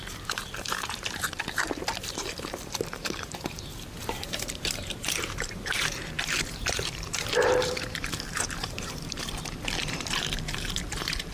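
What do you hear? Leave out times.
Australian Kelpie chewing a chunk of raw meat close to the microphone: a run of wet clicks and smacks as it bites and works the meat.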